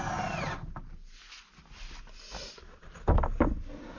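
2x4 boards being set down on a plywood subfloor: some rustling at first, then two loud wooden knocks a little after three seconds in as the boards land.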